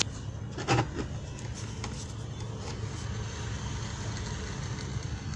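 Candle-heated toy pop-pop boat's steam engine puttering steadily and fast as the boat runs across a tub of water, with a few light knocks in the first second.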